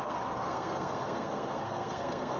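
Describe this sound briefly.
A steady engine-like running noise.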